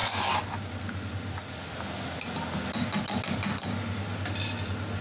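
Steel ladle clinking and scraping against an aluminium pressure cooker while a thick curry is stirred, followed by scattered metal knocks as the pot is handled, with a cluster of clicks about halfway through. A steady low hum runs underneath.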